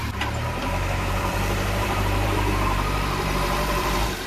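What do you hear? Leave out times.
JCB 3DX backhoe loader's diesel engine running and revving up and down under load as it digs and loads.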